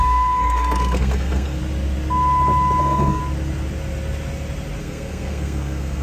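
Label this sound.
car engine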